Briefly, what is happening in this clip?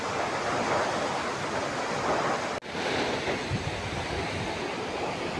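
Steady rushing of a 150-metre waterfall pouring down onto rocks.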